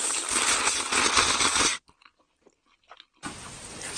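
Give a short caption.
Close-miked eating sounds.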